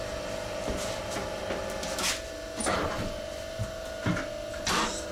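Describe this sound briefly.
Truck tyre being levered onto a steel rim on a tyre changer with a long steel tyre bar.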